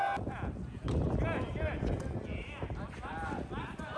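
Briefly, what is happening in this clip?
Volleyball players and spectators shouting and calling out.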